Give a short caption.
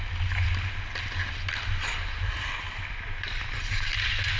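Hockey skates scraping and gliding on rink ice, with sharp clacks of sticks and puck, over a low rumble.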